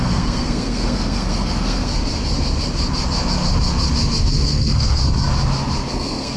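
Insects chirring steadily, a high sound with a fast, even pulse, over a low rumble.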